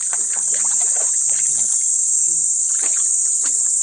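Shallow muddy pool water sloshing and splashing in many small, quick strokes as hands grope through it for fish, over a steady high-pitched insect drone.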